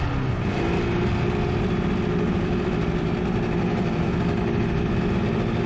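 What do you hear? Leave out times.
Yamaha RD 350 two-stroke twin engine heard from onboard as the bike rides slowly.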